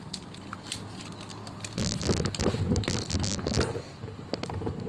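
Wires and plastic connectors of a motorcycle wiring harness being handled, pulled apart and unplugged: scattered clicks at first, then a burst of loud crackling and rustling from about two seconds in, lasting a couple of seconds.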